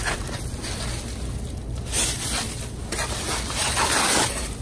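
Foam packing sleeve and bubble wrap rustling and scraping as wrapped parts are slid out of it, in short bursts, with a louder, longer scrape about four seconds in.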